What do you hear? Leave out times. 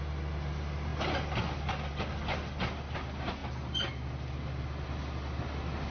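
Shantui SD16TL crawler bulldozer's diesel engine running steadily, with scattered metallic clanks and knocks from the machine.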